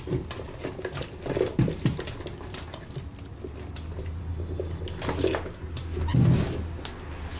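Hands at work during a barber's massage: irregular clicks, knocks and rubbing. There are louder thumps about one and a half seconds in and again about six seconds in.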